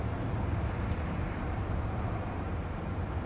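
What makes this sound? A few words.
rumble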